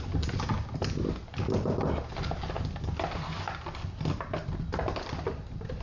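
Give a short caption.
Hands rolling and shifting meatballs around in a disposable aluminium foil pan: many light, irregular taps and rustles of the meatballs against the thin foil.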